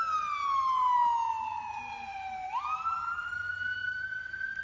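Emergency vehicle siren wailing. Its pitch falls slowly for nearly three seconds, jumps up quickly, then climbs slowly again.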